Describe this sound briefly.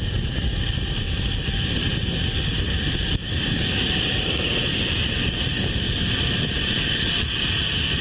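Zip line trolley running fast along a steel cable, a steady whirring hum from its pulleys, under heavy wind buffeting on the microphone.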